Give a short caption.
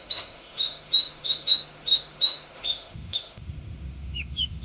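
Duckling crying.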